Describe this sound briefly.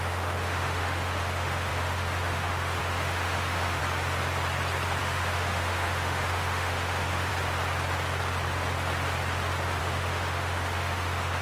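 Steady low electrical hum beneath an even hiss.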